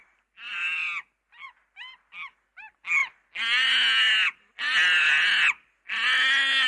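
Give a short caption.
A long series of loud, high, honking animal cries, one after another.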